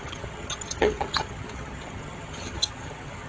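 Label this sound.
fork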